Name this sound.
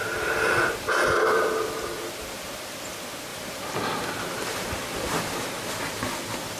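breath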